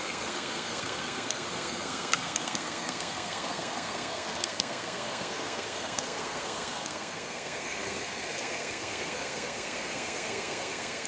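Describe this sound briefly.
Mountain stream running over rocks: a steady rush of water.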